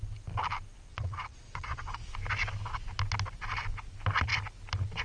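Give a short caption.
Irregular scraping and rustling of a hand in coarse beach sand and grit, with sharp clicks, as hatchlings are picked up and put in a collapsible plastic bucket, over a low rumble of the camera being handled.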